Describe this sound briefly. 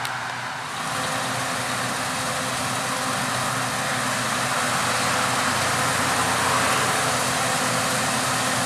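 Claas Lexion 750 combine harvester running steadily while combining, a broad machinery rush over a steady engine hum.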